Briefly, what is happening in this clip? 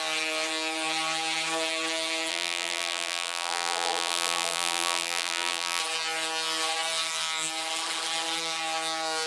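Corded random orbital sander running steadily while sanding a car's steel roof panel down to bare metal: an even motor hum under the hiss of the abrasive pad on metal.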